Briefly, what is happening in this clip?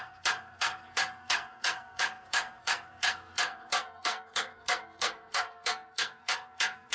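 Metal struck repeatedly against metal to tang a honey bee swarm, the old way of making a swarm settle.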